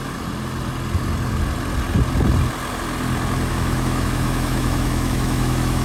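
Light aircraft's piston engine and propeller running at low taxi power as the plane taxis past, a steady drone that grows slightly louder toward the end.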